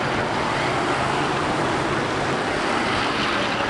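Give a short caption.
Engines of a pack of winged stock cars racing round the track, a loud, steady, unbroken din.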